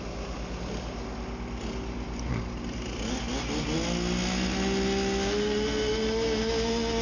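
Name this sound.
crane engine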